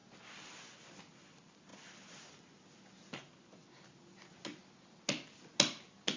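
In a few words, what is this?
clicks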